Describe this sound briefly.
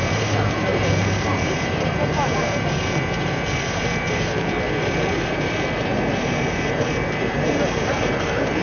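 Four Rolls-Royce Trent 500 turbofans of an Airbus A340-600 flying past overhead.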